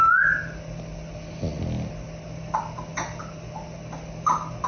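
Pet bird giving one loud whistle that rises in pitch, then a string of short sharp chirps and clicks in the second half. A short low snore from a King Charles spaniel comes about one and a half seconds in.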